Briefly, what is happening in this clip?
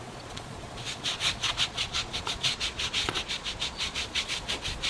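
A hand being wiped clean of lipstick swatches with a tissue: quick, faint rubbing strokes in two spells.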